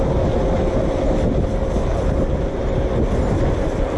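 Strong wind buffeting the microphone of an electric scooter ridden fast downhill, with a steady whine underneath.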